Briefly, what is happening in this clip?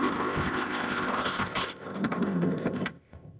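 Two clicks as a plastic Tomica toy garbage truck is set down on a wooden board.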